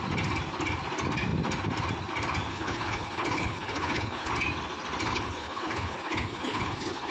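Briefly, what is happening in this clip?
Diesel engine of a Belarus tractor idling steadily.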